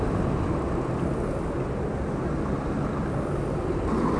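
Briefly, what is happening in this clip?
City street traffic.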